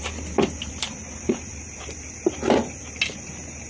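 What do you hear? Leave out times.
Eating by hand from a steel plate: fingers mixing rice on the plate and chewing, with a handful of sharp wet clicks and smacks.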